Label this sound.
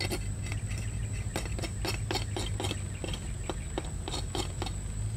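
cooking clicks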